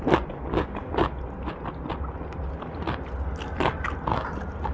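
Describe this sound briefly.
Close-miked eating of boiled pork bones: chewing, smacking and sucking meat off the bone, with many sharp wet clicks scattered throughout over a low steady hum.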